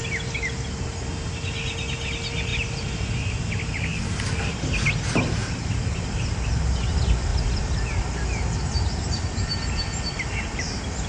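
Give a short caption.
Outdoor ambience.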